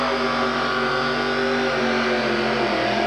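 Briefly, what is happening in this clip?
Two-wheel-drive pulling vehicle's engine running flat out while it drags a weight-transfer sled down the track.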